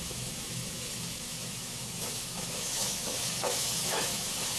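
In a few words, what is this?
frying pan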